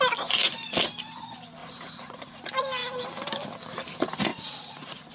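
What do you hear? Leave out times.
Packing tape being peeled and ripped off a cardboard box and the flaps pulled open: a run of sharp rips and crackles.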